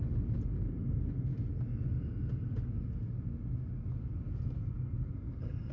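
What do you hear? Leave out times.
Steady low rumble of engine and tyre noise heard from inside a Honda Element's cabin as it drives along, with a few faint clicks.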